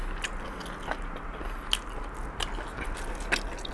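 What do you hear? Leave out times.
Close-miked chewing and biting as a man gnaws meat off pork rib bones, with many small wet clicks and smacks of the mouth.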